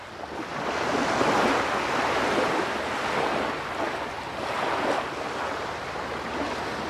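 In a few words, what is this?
waves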